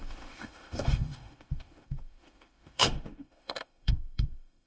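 Knocks, clunks and clicks inside the cab of a Can-Am Defender UTV as the cab door is shut and gear is moved, with one sharp bang about two and a half seconds in and a few lighter clunks after it.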